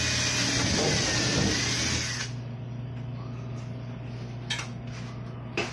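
Cordless drill boring into the edge of wooden wall panelling, its motor whine wavering in pitch for about three seconds before it stops. A few light knocks follow.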